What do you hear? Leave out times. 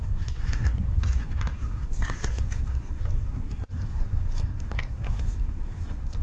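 Close-miked eating of a soft pink mousse cake with a taro-paste filling, taken in spoonfuls: chewing with scattered sharp mouth clicks and smacks. A steady low hum runs underneath.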